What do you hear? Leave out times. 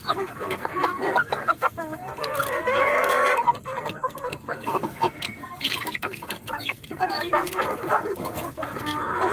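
A crowded flock of Kadaknath chickens and brown hens clucking and calling nonstop, with many short sharp ticks among the calls.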